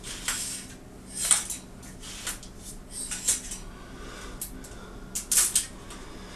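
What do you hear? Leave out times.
Irregular short clinks and scrapes of curtain rings and hooks on a curtain rod, handled at the rod while a SwitchBot Curtain is fitted. The sound is faint.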